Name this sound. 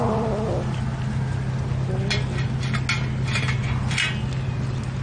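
cat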